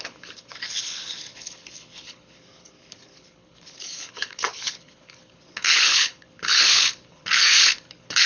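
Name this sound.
tape runner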